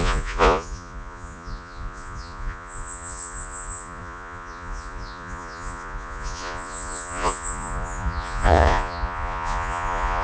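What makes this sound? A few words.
dog movement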